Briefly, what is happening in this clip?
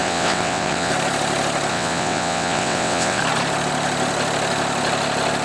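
RK24 subcompact tractor engine running while the front-loader hydraulics are worked to lift the bucket off its mounts, its pitch shifting slightly a couple of times under the hydraulic load.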